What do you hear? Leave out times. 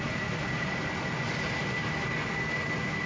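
Offshore vessel's engines running steadily as the boat steams in rough sea: a deep drone with a thin, steady high whine over it and the rush of wind and water.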